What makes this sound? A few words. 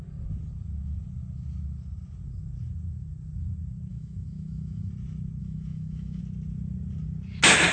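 spirit cannon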